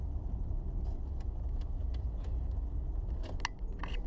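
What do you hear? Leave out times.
Car cabin noise while driving: a steady low rumble of engine and road, with the key ring hanging from the ignition jingling in short clicks now and then.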